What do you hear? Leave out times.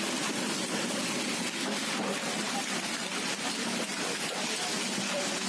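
Heavy rain mixed with hail pelting a concrete courtyard: a steady, dense hiss of countless small impacts, with sharper ticks of hailstones through it.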